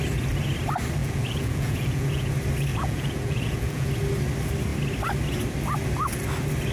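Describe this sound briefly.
Muscovy ducklings giving short, scattered peeps, about six clear ones with fainter higher chirps between, over a steady low background hum.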